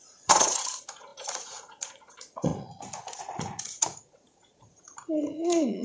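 Plastic and metal parts of a desk-lamp stand being handled and fitted together: scattered light clicks and taps as a metal pole is pushed into its plastic base. A short stretch of voice comes in near the end.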